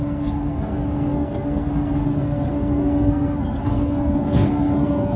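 Steady machinery hum from the warship, a single low drone with a fainter tone an octave above, over an uneven rumble of wind on the microphone. A few faint knocks come through, the clearest just before the end.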